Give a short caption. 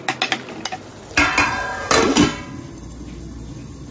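Slotted metal spatula scraping and knocking against a metal kadai as snake gourd sabzi is stirred and sautéed, with the vegetables sizzling.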